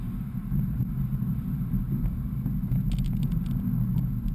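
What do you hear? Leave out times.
Engine and road noise of a BMW E46 heard from inside the cabin while driving at town speed: a steady low rumble.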